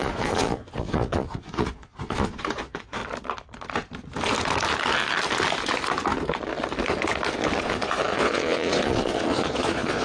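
Plastic action-figure packaging being opened: scattered sharp clicks and scrapes, then from about four seconds in, continuous crinkling and rustling of plastic.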